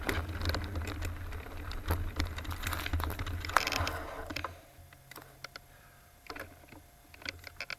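Mountain bike rolling over a dirt forest trail: a low rumble from the tyres and frame, with many sharp clicks and rattles over roots and gravel. About four seconds in, the rumble stops as the bike slows almost to a halt, and only scattered clicks remain.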